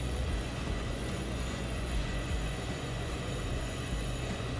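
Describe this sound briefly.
Airbus A400M's four turboprop engines running on the ground: a steady high whine over a low rumble.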